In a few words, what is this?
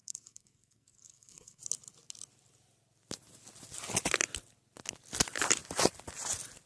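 handling noise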